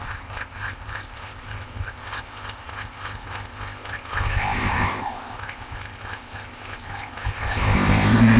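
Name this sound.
backhoe engine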